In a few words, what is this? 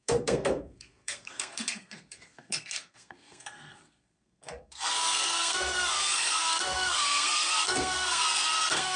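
expansion tool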